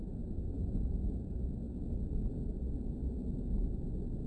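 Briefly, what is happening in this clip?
KiHa 40 diesel railcar under way, its engine and wheels on the rails heard from inside the car as a steady low rumble.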